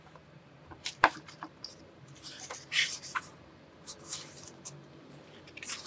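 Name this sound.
plastic wrap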